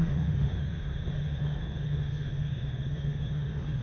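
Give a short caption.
A low, steady rumbling hum of background noise.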